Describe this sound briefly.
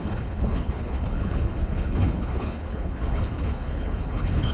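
Scania N230UD double-decker bus under way, heard from inside the upper deck: a steady low rumble of the diesel engine and tyres, with scattered light rattles and clicks.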